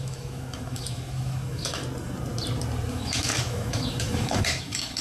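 Small sharp clicks and scrapes of a screwdriver working the screw of a plastic toy remote control's battery cover, a few scattered ticks with a faint low hum underneath.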